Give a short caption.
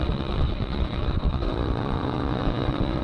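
A 1992 Aprilia Classic 50 moped's small two-stroke engine under way.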